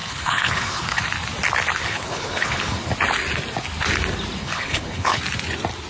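Footsteps on a gravel path: irregular, fairly quiet steps, roughly one a second.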